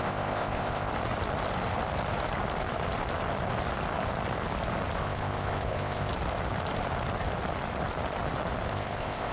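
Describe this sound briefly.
Heavy rain falling steadily: a dense, even hiss of countless drops that neither builds nor eases.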